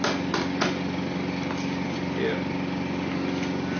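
A paper dollar bill snapped taut between two hands three times in quick succession in the first second, sharp cracks over a steady low electrical-sounding hum.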